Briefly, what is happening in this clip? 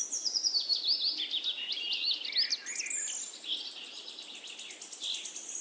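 A dense chorus of small birds chirping and twittering in rapid high calls, swelling and fading in waves.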